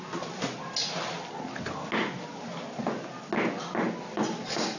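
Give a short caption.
Hushed whispering from people keeping quiet.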